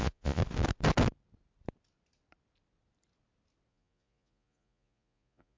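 Loud distorted crackle on a poor computer microphone for about the first second, then near-quiet with a few single keyboard keystrokes, about two seconds in and again near the end.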